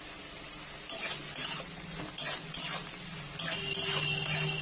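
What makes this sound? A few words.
frying food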